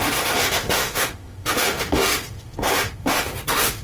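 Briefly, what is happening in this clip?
Soft pastel stick rubbed across Pastelmat pastel paper in short scratchy strokes as colour is laid into the sky.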